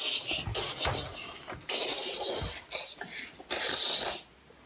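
Rustling and scraping from a child handling toys and plastic items on a table, in four or five short bursts with gaps between them.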